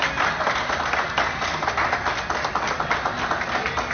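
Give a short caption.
A small group of people clapping, starting suddenly and keeping up a dense, steady patter of claps.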